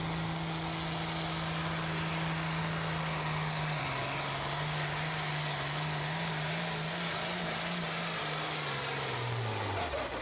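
Pro field pulling tractor's engine running flat out under load down the track, a loud steady note that steps down in pitch about four seconds in and wavers. It winds down and fades about ten seconds in as the tractor comes to a stop at the end of the pull.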